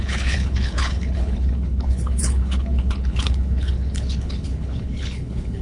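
Ice being crunched and chewed in the mouth: irregular crunches, roughly one or two a second, growing fainter near the end.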